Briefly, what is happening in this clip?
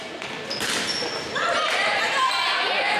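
Volleyball rally in a gym: several sharp smacks of the ball being hit, with players and spectators shouting and short high squeaks, all echoing in the large hall.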